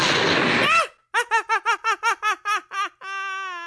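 A man doing a Heath Ledger-style Joker voice, laughing: a run of quick, short 'ha's, about five a second, ending in one long held 'haaa' that falls slightly in pitch. The first second of laughter sits over a loud burst of noise.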